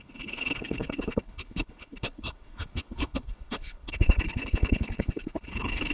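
4B graphite pencil strokes scratching on paper: a string of short, separate strokes that get denser and louder in the second half as the shading speeds up.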